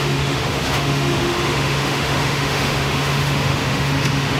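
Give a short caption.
Street traffic with a steady low engine hum.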